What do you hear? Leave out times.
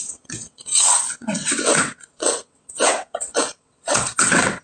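Crunching and chewing of a crisp fried cassava flatbread (salbaro), a quick irregular run of sharp crunches as it is bitten and chewed.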